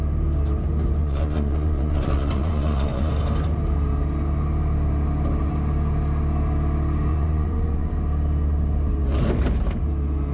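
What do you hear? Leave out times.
Diesel engine of a JCB Pothole Pro wheeled excavator running steadily under load while the digging arm works, heard from inside the cab.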